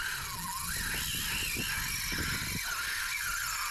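Spinning reel's drag singing as a tarpon strips line, a continuous whine that wavers up and down in pitch with the fish's run, on a drag the angler judges set too loose. Low, uneven buffeting noise runs underneath.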